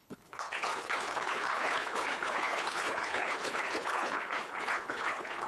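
Audience applauding, starting a moment in and dying away near the end.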